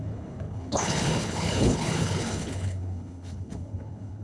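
Industrial sewing machine stitching a seam in one run of about two seconds, starting abruptly about a second in, over a steady low hum.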